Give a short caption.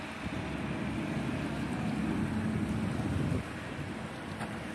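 Kobelco long-arm excavator's diesel engine running steadily as the machine digs and swings.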